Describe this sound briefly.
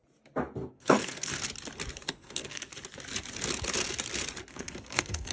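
Paper bag and cardboard box of fried chicken rustling and crinkling as they are handled, full of small crackles, in stretches broken by two short pauses.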